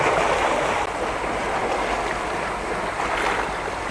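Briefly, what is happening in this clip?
Calm sea water washing and lapping against shore rocks.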